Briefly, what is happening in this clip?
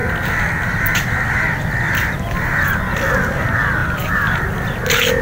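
Birds calling in a busy, steady chatter of short repeated calls.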